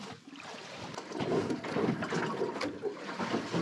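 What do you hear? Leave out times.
Water sloshing and splashing against a small boat, an uneven, churning noise with frequent short splashes.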